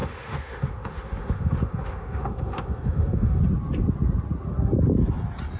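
Irregular low rumbling with scattered bumps, strongest about five seconds in: wind buffeting the microphone and handling noise.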